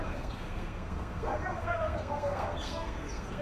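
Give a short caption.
Background voices of people talking and calling out with no clear words, over short high bird chirps and a steady low rumble.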